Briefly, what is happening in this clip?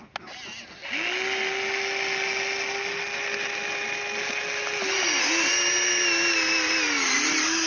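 Small electric motors of a toy remote-control excavator whining as the arm and bucket move, the pitch sagging and recovering under load.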